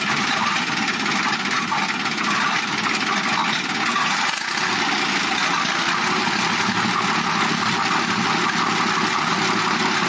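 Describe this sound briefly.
Engine of a vintage American LaFrance fire-truck pumper running steadily throughout, with no break or start-up event.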